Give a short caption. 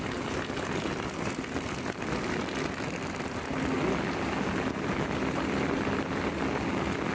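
Heavy rain pouring steadily onto a flooded street, a dense, even hiss of rain hitting standing water and pavement.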